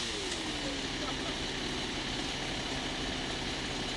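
Fire engine's motor running steadily at a constant speed to drive the aerial ladder. Near the start, a brief engine rev rises and then falls away.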